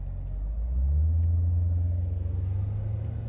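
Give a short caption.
Jeep Grand Cherokee Trackhawk's supercharged 6.2-litre V8 rumbling, heard from inside the cabin.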